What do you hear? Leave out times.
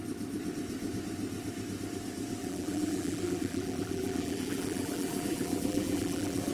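Meitetsu 6800 series electric train pulling out and accelerating past.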